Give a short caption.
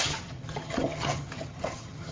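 Cardboard Funko Mystery Minis blind boxes being handled.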